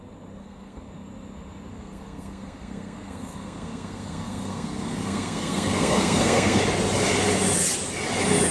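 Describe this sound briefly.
Class 221 Super Voyager diesel multiple unit passing through at speed, its underfloor diesel engines and wheels on the rails. The sound builds steadily as it approaches.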